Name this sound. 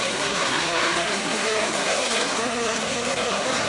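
race car engine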